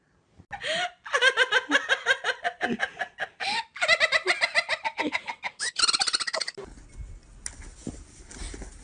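A person laughing hard in quick, high-pitched bursts for about six seconds, starting about half a second in; after that only a low rumble.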